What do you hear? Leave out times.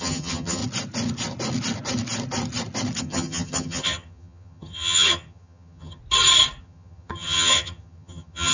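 Hand-shaping a wooden knife handle clamped in a vise: fast rubbing strokes on the wood.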